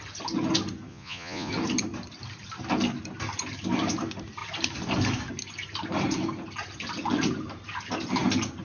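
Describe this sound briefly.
Water dripping and splashing in a water tank, with irregular clicks and knocks of pliers working on a brass float valve fitted to PVC pipe.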